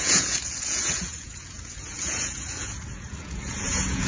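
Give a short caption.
Aluminium mess tin and its lid being handled while rice is cooked.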